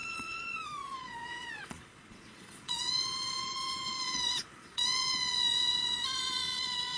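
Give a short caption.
Six-week-old kitten meowing: seven loud, drawn-out meows, the first four long and the last three shorter.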